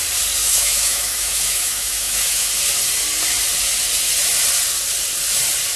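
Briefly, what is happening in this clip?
Broken wheat, vegetables and green masala paste sizzling in oil in a pressure cooker as they are stirred with a wooden spatula: a steady sizzle.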